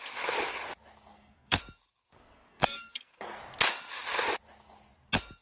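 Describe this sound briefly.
Taurus Tracker .357 Magnum revolver firing .38 Special rounds.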